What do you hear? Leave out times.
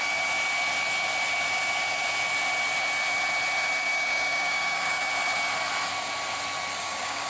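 Hand-held hair dryer running on its strongest setting: a steady rush of air with a steady whine from its fan motor.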